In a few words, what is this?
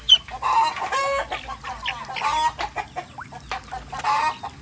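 chicken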